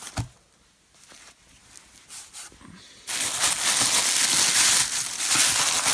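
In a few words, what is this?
tissue paper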